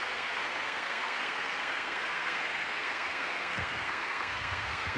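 Large arena crowd applauding steadily, a dense even clapping.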